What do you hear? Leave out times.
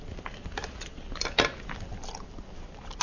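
Close-miked eating of crab: chewing and biting, with irregular crunches and cracks of crab shell being broken apart by hand.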